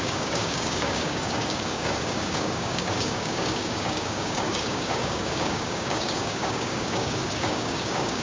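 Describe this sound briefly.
Steady rain, with water dripping off the roof eave close by.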